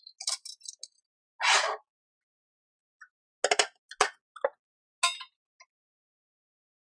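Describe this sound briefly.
Metal parts being handled, clinking and knocking: a string of short, separate clicks and clinks.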